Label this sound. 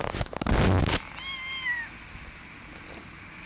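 kitten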